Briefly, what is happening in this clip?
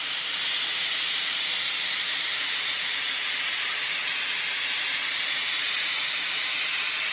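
Lance-type snowmaking guns spraying, a loud steady hiss of compressed air and water whose tone slowly sweeps up and down.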